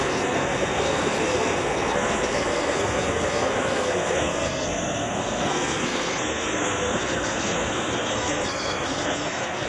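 Oxygen escaping under pressure from a leaking tanker line: a loud, steady rushing hiss of venting gas that fades slightly near the end.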